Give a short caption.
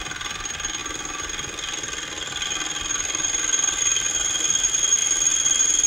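A half-inch end mill spinning at about 750 RPM in a milling machine, cutting the top edge of a cast iron casting.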